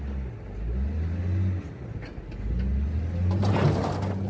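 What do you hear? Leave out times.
A heavy machine's engine working its grapple claw, the note rising and falling as the hydraulics take load. Several bursts of crunching and tearing sheet metal come as the claw rips into and folds the front of a wrecked truck.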